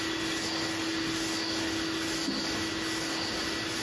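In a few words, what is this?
dust extractor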